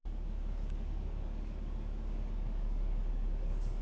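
Diesel engine of an Alexander Dennis Enviro500 MMC double-decker bus running, heard from inside the upper deck as a loud, steady low drone. It starts abruptly about a quarter second in.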